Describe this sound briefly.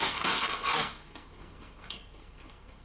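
Plastic snack bag of crispy crackers crinkling and rattling as a cracker is taken out.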